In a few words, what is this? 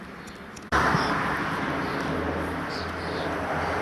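airliner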